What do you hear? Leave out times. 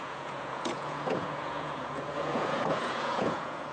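A car passing by.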